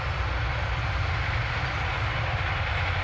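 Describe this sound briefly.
Heavy diesel earthmoving machinery, a bulldozer at work, running steadily: a continuous low engine sound with a broad mechanical noise above it.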